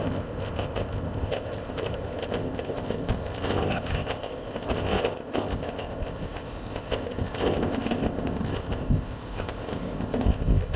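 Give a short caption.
Three-wheeled electric scooter on the move.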